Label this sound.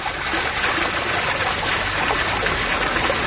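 waterfall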